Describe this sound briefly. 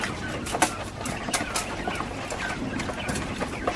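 A flock of young quails making soft clucking and chirping calls.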